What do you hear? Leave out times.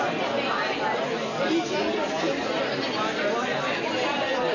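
Many students talking at once in a lecture hall: a steady babble of overlapping voices with no single speaker standing out.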